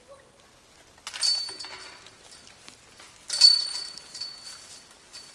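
Disc golf discs striking the hanging chains of a metal basket three times: each a sudden jangle of chains with a ringing metallic tone that fades over about a second. The middle hit, a little past halfway, is the loudest, and the last comes right at the end.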